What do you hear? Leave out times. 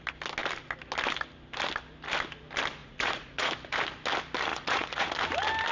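Crowd doing a solidarity clap: separate unison hand claps that come faster and faster until they run together into continuous applause.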